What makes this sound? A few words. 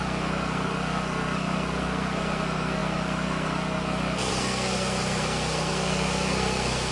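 engine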